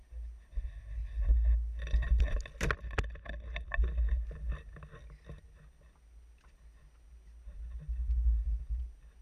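Knocks, clatter and rubbing against a GoPro housing as it is handled, most of them about one and a half to three and a half seconds in, over an uneven low rumble.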